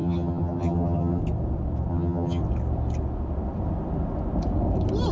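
Steady low rumble of a moving car's road and engine noise, heard inside the cabin while driving. Small wet mouth clicks of chewing sit on top.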